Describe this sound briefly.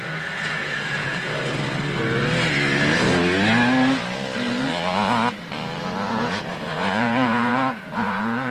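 Dirt-bike engines revving on a motocross track, the engine pitch repeatedly climbing and dropping as the riders accelerate and ease off.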